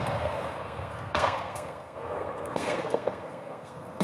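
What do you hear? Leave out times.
Daytime aerial firework shells bursting overhead one after another.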